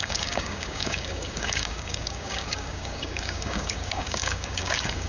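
Wet squelching and irregular small clicks of a hand squeezing and mixing raw chicken pieces with egg and spice paste in a steel plate, a few louder squelches about four seconds in.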